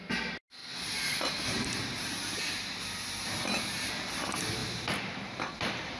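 Small cut stainless-steel plates being slid and set down on a workbench by hand, with a handful of sharp metal clinks and knocks over a steady hiss.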